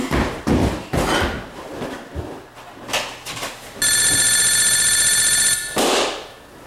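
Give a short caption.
Telephone ringing.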